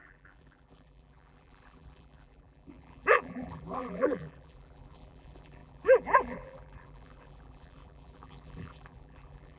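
Young dogs barking and yipping in rough play. A sharp bark comes a little over two and a half seconds in, then a short run of yips that rise and fall, and two more barks about five and a half seconds in.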